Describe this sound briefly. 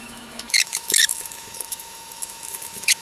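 3D-printed plastic parts clicking and knocking together as they are handled and fitted.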